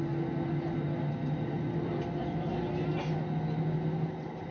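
Cabin noise of an Airbus A320-family jet holding still on the runway: a steady hum with low droning tones from the idling engines and air system.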